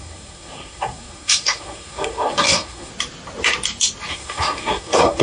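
Irregular clicks and taps from a curling iron being handled: its spring clamp opening and snapping as it is released from a curl. A louder knock comes near the end as the iron is set down.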